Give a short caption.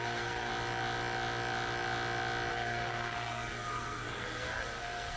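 Portable 12-volt air compressor running steadily with a motor hum and a hiss of air, feeding a multi-tire inflation manifold whose lever is not fully set, so air is escaping instead of going into the tires.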